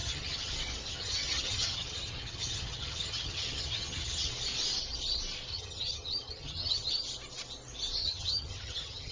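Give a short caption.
Caged zebra finches calling, a busy, continuous chatter of short high chirps and beeps from many birds.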